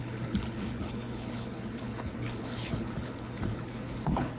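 Small paper gift boxes being handled in a cardboard carton: soft rustling and shuffling of paper and cardboard, with one sharp knock about four seconds in, over a steady low hum.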